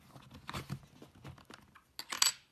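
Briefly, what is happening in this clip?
Small bolt-and-washer hardware clicking and clinking as web bolt clamps, fender washers and wing nuts are handled and fitted onto a hard mounting board: a scatter of light clicks with a few louder clinks.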